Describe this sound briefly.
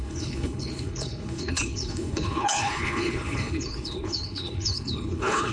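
Wild birds singing and chirping over a low steady wind rumble.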